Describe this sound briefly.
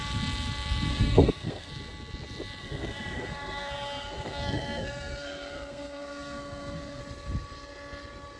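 Electric brushless motor driving the 16-inch three-blade propeller of a 1/3-scale RC ultralight at full power for takeoff.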